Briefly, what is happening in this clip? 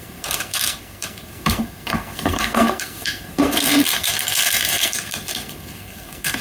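Light clicks and taps of small plastic items handled on a table.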